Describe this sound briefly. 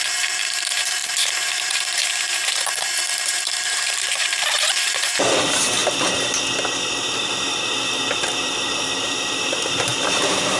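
Scattered light clicks and knocks of a plastic boombox case being handled and fitted back together.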